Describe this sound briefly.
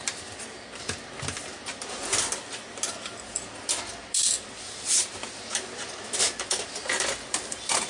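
Irregular plastic clicks and taps from a screwdriver and hands working on an inkjet printer's casing and ink tank unit, with a few sharper knocks among them.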